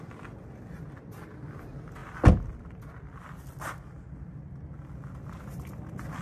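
A Land Rover Defender 110 door shutting with one solid thunk about two seconds in, followed by a lighter click about a second and a half later, with footsteps on gravel.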